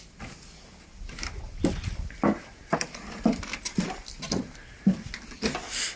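Footsteps on a wooden plank boardwalk: short hollow knocks about twice a second, starting a second or two in.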